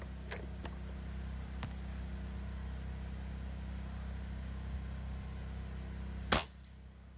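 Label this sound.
air rifle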